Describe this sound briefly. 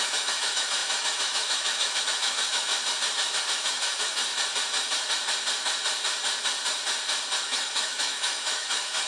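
MRC Sound Generator 8000 playing simulated steam-locomotive chuffing through its speaker.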